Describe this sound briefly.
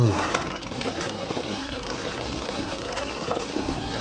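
Enduro motorcycle engine running steadily.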